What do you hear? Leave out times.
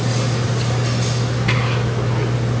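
Eating utensils clicking against tableware a few times over a steady low hum.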